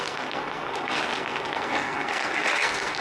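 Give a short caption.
Plastic packaging rustling and crinkling in short bursts as hands open a plastic courier pouch and handle a saree in clear plastic wrap.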